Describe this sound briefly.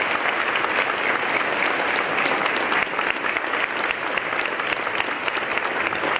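Audience applauding.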